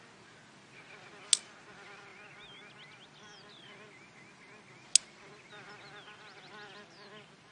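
A housefly buzzing around, its pitch wavering as it moves, with two sharp clicks of chopsticks snapping shut at it, about a second in and again about four and a half seconds in.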